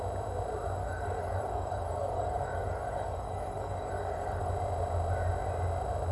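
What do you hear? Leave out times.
Steady electrical hum and hiss from a nestbox camera's microphone, with thin high tones held steady throughout.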